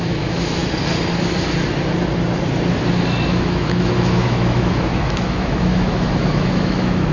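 Motor vehicle engine running, a steady low hum that grows louder through the middle and drops off near the end. A couple of faint clicks from knife work on the wooden block.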